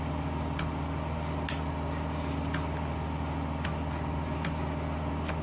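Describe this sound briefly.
Sony RX100 compact camera's mode dial being turned one detent at a time.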